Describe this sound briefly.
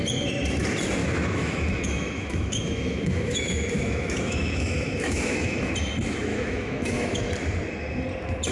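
Doubles badminton rally in an indoor hall: repeated sharp racket strikes on the shuttlecock mixed with players' footsteps thudding on the court mat, echoing in the hall.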